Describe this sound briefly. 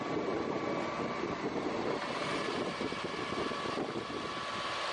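Tilt-tray truck's engine and hydraulics running steadily, with a faint whine over the engine noise, as the loaded tray is brought level.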